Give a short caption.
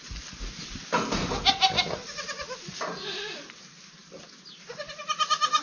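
Goats bleating in a pen: about five loud, quavering bleats, some running into each other, with short pauses between them.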